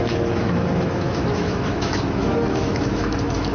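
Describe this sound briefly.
Tabby cat eating wet cat food from a dish close to the microphone.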